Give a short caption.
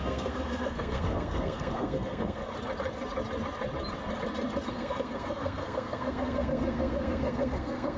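Heavy diesel earthmoving machinery running steadily under load, with the low rumble of big engines throughout.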